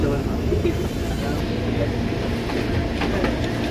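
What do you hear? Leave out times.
Electric commuter train coming to a stop.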